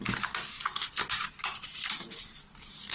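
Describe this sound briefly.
A square sheet of paper rustling as hands fold and crease it, in many short, sharp, irregular crinkles.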